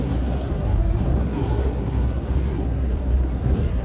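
Car engines running among a crowd of cars: a steady low rumble with no single event standing out.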